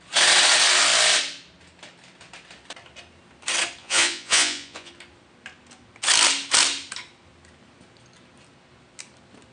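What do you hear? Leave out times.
Cordless impact wrench hammering bolts home on a steel transmission adapter plate in several bursts.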